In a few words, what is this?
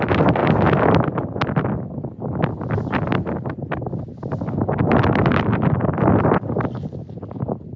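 wind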